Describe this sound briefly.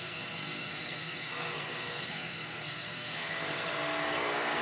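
Motor-driven polishing wheels running as a knife and its handle are held against them.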